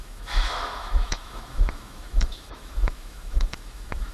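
A short breath out close to the microphone about half a second in. After it comes a string of sharp clicks about every half second, over low, regular thuds.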